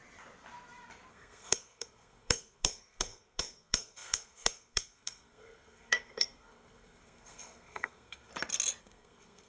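A knife blade striking and cutting into a dry block of multani mitti (Fuller's earth clay), making a series of sharp, crisp cracks about three a second for several seconds, then two more. Near the end comes a short cluster of cracks as the clay is worked again.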